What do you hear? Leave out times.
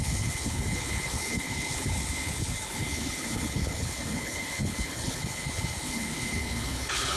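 NSW C36 class 4-6-0 steam locomotive 3642 hissing steam with a low rumble.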